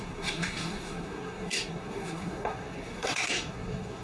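Hard plastic objects knocking and clicking against each other as they are rummaged through in a plastic bag: a few scattered clicks, then a louder quick cluster of knocks near the end.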